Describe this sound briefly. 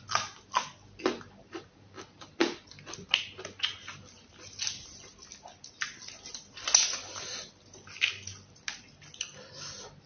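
Close-miked mouth sounds of a person eating curry and rice by hand: wet chewing and smacking in quick, irregular clicks.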